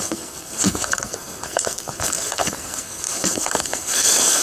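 Irregular clicks and taps from a handheld camera being gripped and repositioned, with a short hiss about four seconds in.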